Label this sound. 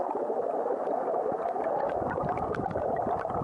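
waterfall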